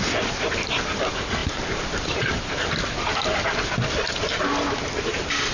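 Alaskan malamute puppies play-fighting: irregular scuffles and short clicks from paws and mouths, with a brief small vocal sound from a puppy about three-quarters of the way through.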